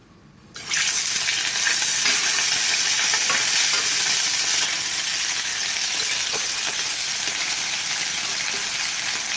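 Drained, freshly boiled potatoes sizzling in hot oil in a saucepan as they start to brown. The sizzle starts suddenly about half a second in and stays steady, with a few light clicks near the end.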